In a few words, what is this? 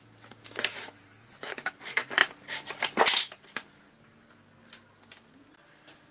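jointer, wooden boards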